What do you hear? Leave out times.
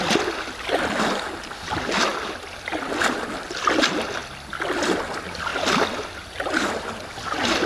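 A kayak being paddled.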